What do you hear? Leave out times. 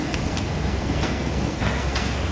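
Meat sizzling and crackling on a tabletop barbecue grill over a steady low mechanical hum, with scattered small ticks.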